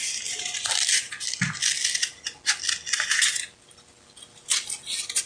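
Scissors snipping through kinesiology tape and its paper backing, cutting a small hole: a scatter of short, quiet snips with the tape rustling in the hands, and a brief pause about four seconds in.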